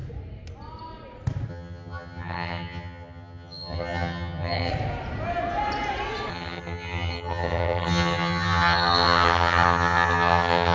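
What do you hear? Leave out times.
Volleyball rally in an echoing gymnasium: the ball is struck a few times with sharp smacks while players call out and spectators talk.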